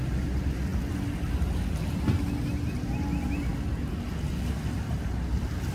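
Steady low rumble of boat engines idling on the water, mixed with wind on the microphone and waves. A faint hum fades out about halfway through, and there is one sharp click a little under two and a half seconds in.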